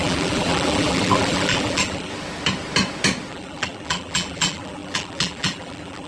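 About a dozen light, ringing metallic taps, irregular at two or three a second, as a small brass-tipped tool taps around a steel forklift clutch hub to seat a part in it. A steady hiss sits underneath and drops away about one and a half seconds in.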